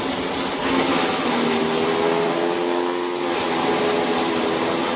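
Electric chaff cutter driven by a three-phase motor, running under load as it chops super napier grass into fodder. It makes a steady whirring hum with a whine that wavers slightly in pitch.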